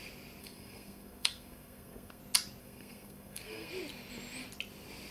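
A man's soft breathing through the nose with a few sharp mouth clicks, the two loudest about a second apart, as he savours a sip of whisky.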